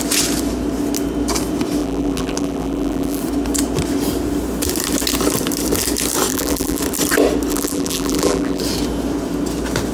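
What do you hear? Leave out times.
Trading cards being handled and a plastic pack wrapper crinkling, in irregular rustles with a few short sharp clicks.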